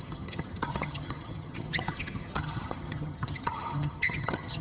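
Paddles striking a plastic pickleball during a rally: a dozen or so sharp pops at uneven spacing, some with a short ringing tone.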